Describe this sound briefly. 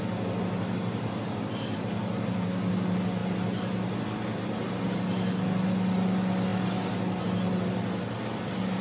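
Long, steady breaths blown into a smouldering ash-saturated paper-napkin tinder bundle, several drawn-out blows that fan the coal up to flame, over a steady low hum.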